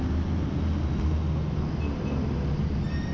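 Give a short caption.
Steady traffic noise from a busy city road below, a dense low rumble of many engines and tyres.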